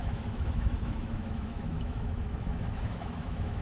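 Outboard motor running steadily under way, a low rumble with the hiss of the boat moving through the water.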